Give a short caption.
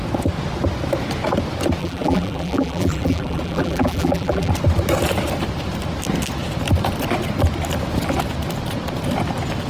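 Gray squirrel gnawing and cracking peanut shells close up: irregular small crunching clicks.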